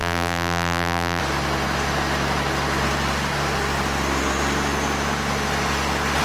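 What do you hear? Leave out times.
John Deere 1110D forwarder's diesel engine running steadily with a constant low hum, the overall sound changing abruptly a few times.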